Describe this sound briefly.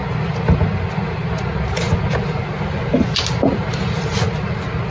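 A few brief, sharp clicks and clinks of small metal parts being handled by hand.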